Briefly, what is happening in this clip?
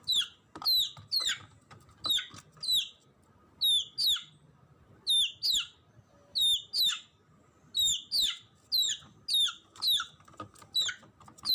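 Red junglefowl chick giving shrill distress peeps in quick runs of several notes with short breaks: the call of a lost chick calling for its mother.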